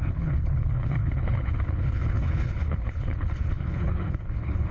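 Peugeot 206 XS rally car's engine running hard under load, heard from inside the cabin, with many short clicks of gravel striking the car as it drives a loose dirt road.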